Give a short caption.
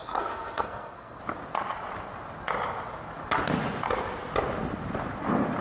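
Aerial fireworks bursting: a string of sharp bangs at irregular intervals, around a dozen and a half.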